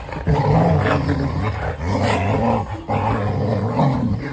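Two English Springer Spaniels growling at each other as they wrestle in play: long, low rumbling growls in three stretches broken by short pauses.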